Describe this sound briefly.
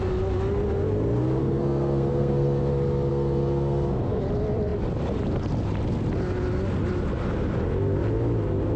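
Side-by-side UTV engine running hard on a rough dirt track, heard on board.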